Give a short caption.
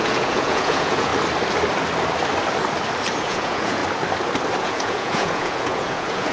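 Small woodland brook flowing over stones, a steady rush of running water.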